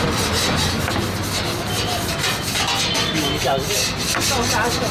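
A baked pizza being cut on a wooden serving board: the cutter's blade rasps through the crust and scrapes the wood in repeated short strokes.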